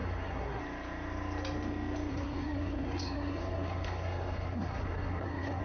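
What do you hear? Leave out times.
Steady low hum and rumble inside a subway car.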